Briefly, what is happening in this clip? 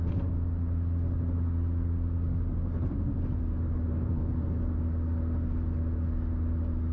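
VW Up's engine running steadily at highway speed, heard inside the cabin as a constant drone with road noise.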